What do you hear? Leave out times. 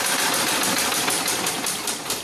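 Sewing machine stitching.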